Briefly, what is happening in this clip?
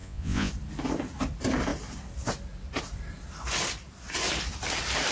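Hands handling packaging and gear: crinkling, rustling plastic with scattered clicks and knocks.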